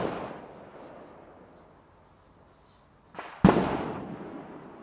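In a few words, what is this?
bang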